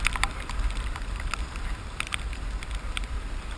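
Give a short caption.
Ski bike's skis sliding over packed snow: a steady hiss with a low rumble and scattered sharp ticks and rattles as the skis and frame chatter over the groomed surface.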